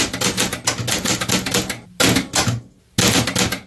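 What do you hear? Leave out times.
Typewriter typing: the typebars strike the platen in quick runs of keystrokes, broken by short pauses between words and lines.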